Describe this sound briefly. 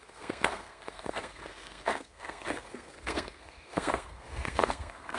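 Footsteps of a hiker walking uphill at a steady pace on a trail of thin snow over rocks and pine litter, each step a short, evenly spaced crunch.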